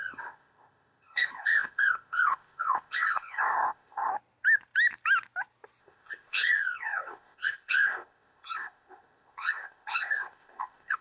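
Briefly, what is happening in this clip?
Newborn puppies whimpering, yipping and grunting back and forth in a steady stream of short, high calls, many of them sliding down in pitch.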